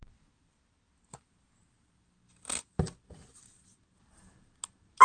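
Buttons of a handheld wireless siren remote control clicking and the plastic unit being handled: a few separate short clicks and knocks, the loudest about four and a half seconds in with a brief ringing edge.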